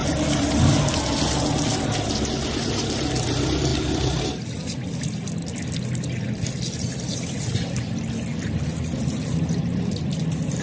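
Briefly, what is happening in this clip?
Water from a garden hose spraying and splashing over a bare engine block and running off onto wet concrete, a steady splashing hiss.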